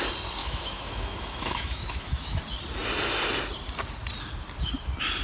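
Electric RC car running on the street: a faint high motor whine for a couple of seconds in the middle, with swells of tyre hiss coming and going, and a few light clicks.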